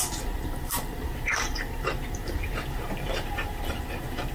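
Close-up chewing of crunchy tortilla-chip nachos: a few sharp crunches in the first two seconds, the loudest right at the start, then fainter chewing with small clicks.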